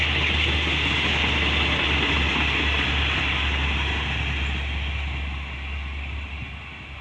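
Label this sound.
train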